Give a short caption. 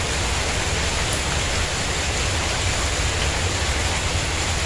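Steady rain falling on a tiled courtyard and garden plants: an even, constant hiss with a few faint drop clicks.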